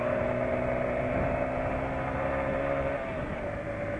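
Small motorcycle engine running steadily at highway cruising speed, heard from on the bike. Its note eases slightly lower, then shifts about three seconds in.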